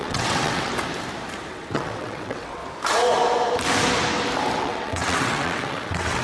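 Basketballs thudding on a hardwood gym floor and hitting the hoop during a run of three-point shots, about six sharp knocks, each ringing on in the big hall's echo.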